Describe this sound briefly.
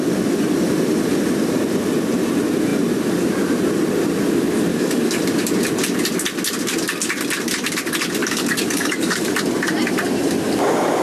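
Cabin noise of a Boeing 737 on its takeoff roll: the engines running at takeoff power, loud and steady.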